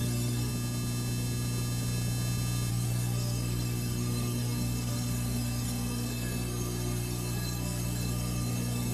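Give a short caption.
Steady low electrical hum with a constant hiss, and no other sound.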